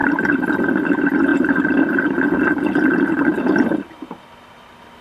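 Water bubbling and gurgling through the percolator and recycler chambers of a glass recycler bubbler rig as air is drawn through it, steady and then cutting off abruptly about four seconds in.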